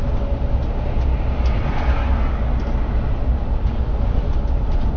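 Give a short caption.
Cab-interior sound of a VDL city bus driving at steady speed.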